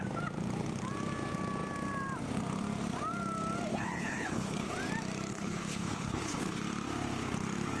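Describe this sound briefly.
Riding lawn mower engine running steadily.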